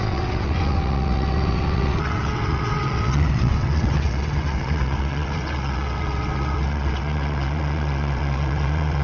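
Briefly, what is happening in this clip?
Kubota D722 three-cylinder diesel engine of a mini excavator running steadily, its note stepping up and down several times as the machine tracks and works its hydraulics.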